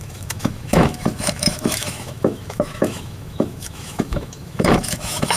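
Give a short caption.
Cleaver chopping small whole fish into pieces on a thick wooden chopping block.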